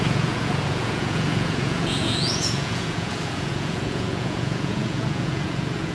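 Steady low outdoor rumble, with one short high squeak or chirp about two seconds in.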